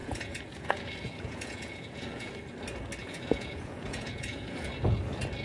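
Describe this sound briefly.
Bicycle riding along a paved road: scattered light clicks and rattles over a steady hiss, with the phone rubbing against a shirt.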